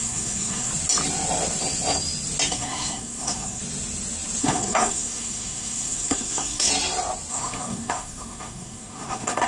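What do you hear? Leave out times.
Pieces of mutton fat frying in a hot kadai with a steady loud sizzle, while a spatula clinks and scrapes as it stirs them with potato pieces.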